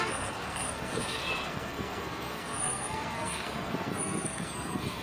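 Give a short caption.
Bus riding along, heard from on board: a steady rumble of engine and road noise.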